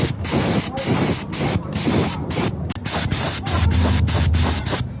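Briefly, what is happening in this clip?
A paint spray gun hissing as it sprays black paint, over a steady machine hum.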